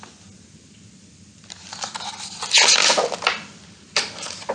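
A page of a hardcover picture book being turned: a short rustle of stiff paper about two and a half seconds in, followed by a couple of light clicks as the book is handled.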